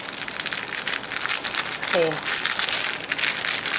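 Clear plastic bag crinkling steadily as hands handle it and pull its top open.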